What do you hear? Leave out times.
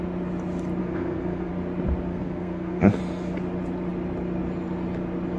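A person eating a snack cake.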